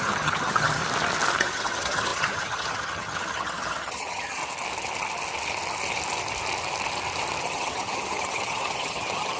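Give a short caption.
Clay pots of biryani simmering over a wood fire.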